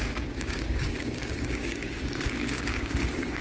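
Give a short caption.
Wind rumbling on the microphone.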